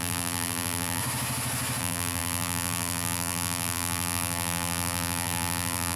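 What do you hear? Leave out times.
Sawmill band saw running steadily and cutting a sengon (albasia) log as it is carried through the blade, over a constant low machine hum.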